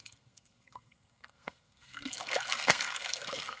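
A large rainbow trout thrashing in shallow river water as it breaks free of the hand. A burst of splashing and churning starts about halfway through.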